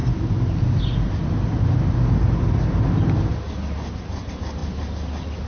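Pencil scratching as it draws lines on a small wooden block. A low rumble underneath stops abruptly about three and a half seconds in.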